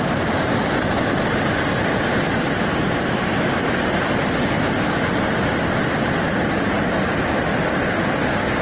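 Surf breaking and washing up on a sandy beach: a steady, even rush of waves.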